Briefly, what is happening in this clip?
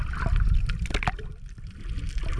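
Water sloshing and gurgling around a camera held just under the surface, with a steady low rumble and a few sharp clicks.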